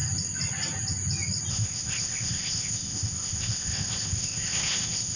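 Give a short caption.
Steady, high-pitched insect trilling with a fast, even pulse, over a low background rumble.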